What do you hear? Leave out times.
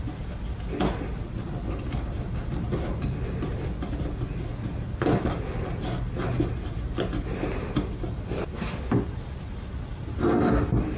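Plywood parts of a homemade drill holder being handled and fitted together on a wooden workbench: scattered knocks and rubs of wood on wood.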